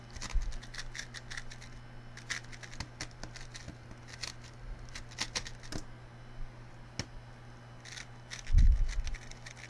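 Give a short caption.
QiYi Tornado V3 M magnetic speedcube turned rapidly in one hand.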